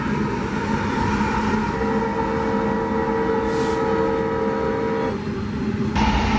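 Locomotive horn held on a steady chord over the rumble of a passing train. The horn stops about five seconds in, and the sound changes abruptly just before the end.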